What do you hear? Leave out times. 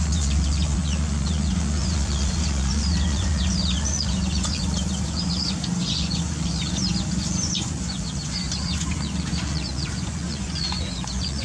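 Puppies lapping and chewing wet rice from a plastic bowl, many small wet clicks, with chickens clucking nearby over a steady low hum.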